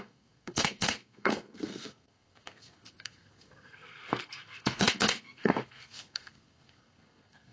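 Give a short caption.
Pneumatic brad nailer firing nails into wood: sharp, short shots, mostly in quick runs of two to four with pauses between.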